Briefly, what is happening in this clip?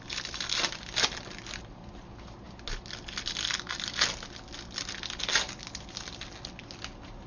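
Foil trading-card packs (2021 Panini Prizm Football) being torn open and their wrappers crinkled, in a series of short rustling bursts with brief pauses between them.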